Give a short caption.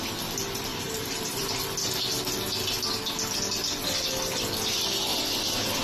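Batter-coated chicken lollipops deep-frying in hot oil.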